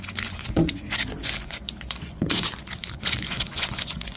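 Thin clear plastic wrap crinkling and tearing as it is cut and pulled off small tubes of polygel, with a sharp click about a second in and a softer one about two and a half seconds in.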